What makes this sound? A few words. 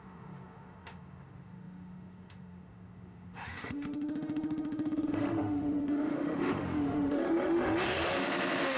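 motorcycle engine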